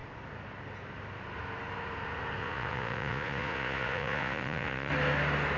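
Street traffic: a passing motor vehicle's engine and road noise grows louder from about one and a half seconds in and peaks near the end.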